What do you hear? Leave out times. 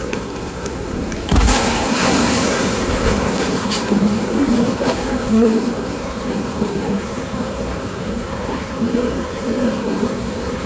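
A mass of honeybees buzzing after a swarm is dumped into a wooden hive box, a steady hum with a wavering pitch.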